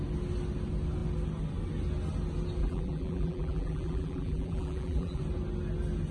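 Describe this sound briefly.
Cabin noise of a Mercedes-Benz OC500LE city bus under way: the diesel engine's steady drone over road and tyre rumble, its note shifting a little in pitch as the bus changes speed.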